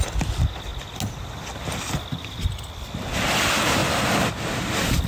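Canvas tent fabric rustling as it is handled and a strap is clipped on, with one sharp click about a second in.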